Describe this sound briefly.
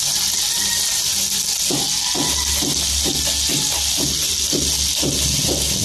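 Butter and garlic sizzling steadily in a stainless steel pan.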